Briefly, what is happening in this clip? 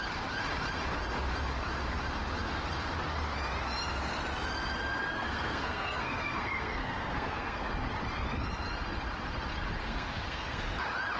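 UK ambulance sirens over road traffic. A fast warbling siren gives way to a slow wail that rises and falls.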